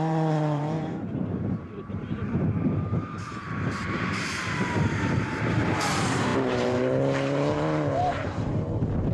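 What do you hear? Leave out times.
Rally cars passing one after another at speed on a gravel stage, their engines revving high and dropping again and again as they shift gears and lift for corners, with bursts of tyre and gravel noise.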